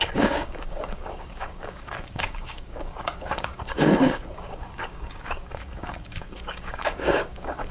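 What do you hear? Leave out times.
Close-miked eating: glass noodles from spicy beef soup being slurped and chewed in short bursts, with a few sharp clicks.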